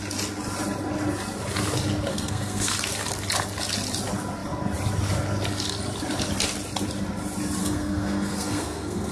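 IHD99 industrial paper shredder running with a steady motor hum and a rushing noise of paper being drawn through its cutters. Several short sharp rasps as sheets are cut, the sharpest about six and a half seconds in.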